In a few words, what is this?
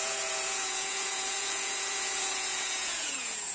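electric drill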